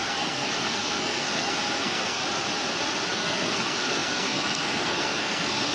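Fast, muddy river rushing through rapids: a steady, loud rush of water.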